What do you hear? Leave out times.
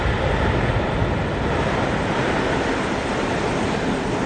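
Boeing 767-300 freighter's jet engines during touchdown and landing rollout: a loud, steady rushing roar.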